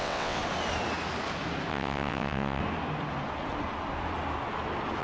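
Formation of military fighter jets flying low overhead: a loud, steady jet roar with a deep rumble underneath.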